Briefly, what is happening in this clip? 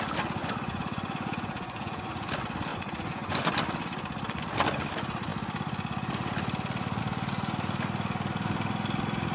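Small vehicle engine running steadily under way on a rough dirt lane: a continuous low rumble broken by scattered sharp knocks and rattles.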